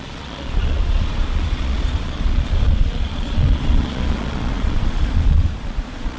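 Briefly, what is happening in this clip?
Storm wind buffeting the microphone.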